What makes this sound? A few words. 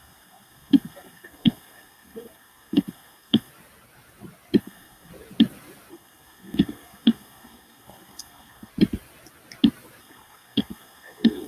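computer mouse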